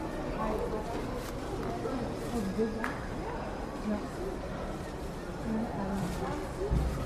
Woodfield Mall, Schaumburg, IL, USA - Santa, Christmas Eve
24 December, ~18:00